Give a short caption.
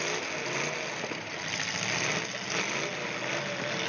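Demolition derby car engines running and revving up and down in the mud, pitch rising and falling several times over a steady rushing noise.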